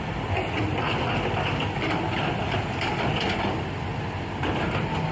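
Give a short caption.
Diesel engines of hydraulic excavators and dump trucks running steadily.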